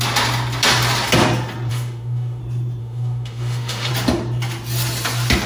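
Metal oven rack and baking pan handled in an open oven: a few sharp metallic knocks and clatters, the loudest about a second in, over a steady low hum.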